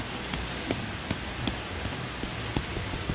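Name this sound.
hand tapping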